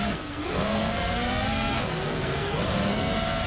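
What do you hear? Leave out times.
A motor revving up and down over and over.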